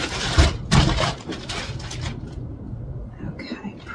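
Plastic poly mailer crinkling as it is handled and moved, with two knocks about half a second apart as the package meets the desk, the second the louder, about a second in; then quiet handling sounds.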